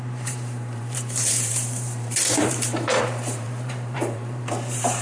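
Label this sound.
cling film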